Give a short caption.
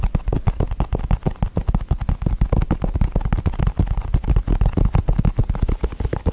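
Long acrylic fingernails tapping fast and continuously on a cardboard eyeshadow palette close to the microphone: a dense patter of sharp clicks with a deep, close-up thud under them.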